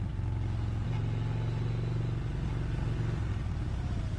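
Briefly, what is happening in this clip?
Motorcycle engine running on the move, heard from the bike itself over wind and road noise, with a few changes in engine pitch.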